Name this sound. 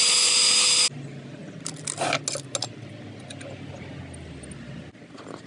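drill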